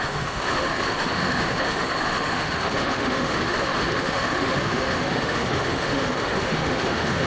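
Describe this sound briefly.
Westpoint countertop blender's motor running steadily, grinding chopped raw tomatoes into a smooth puree.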